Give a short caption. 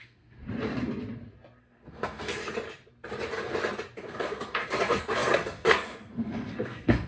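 Kitchen utensils clattering and rattling as a drawer is rummaged through, with a few sharp knocks.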